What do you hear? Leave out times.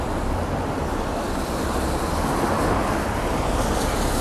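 Steady city traffic on rain-wet streets, with several cars passing one after another and the sound swelling as each goes by.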